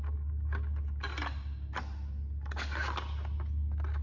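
Clicks and clacks from a 3D-printed China Lake replica pump-action grenade launcher as its action is worked by hand to feed a 40mm round up into the chamber. Several sharp knocks come about one, two and three seconds in, over a steady low hum.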